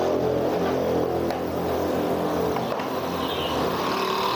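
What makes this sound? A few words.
vehicle engine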